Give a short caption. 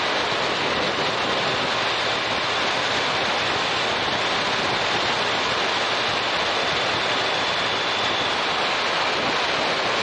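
Steady, loud wind rush over a motorcycle-mounted action camera's microphone while riding at road speed, with no engine note standing out.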